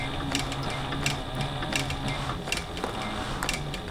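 Sailrite Deluxe Fabricator walking-foot sewing machine stitching slowly through layered packcloth. Its motor hums steadily with a clack at each stitch, about two a second.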